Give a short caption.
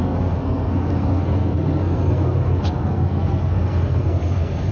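Steady low rumble of the 2020 Ford F-250 Super Duty pickup's engine idling, over an even outdoor hiss.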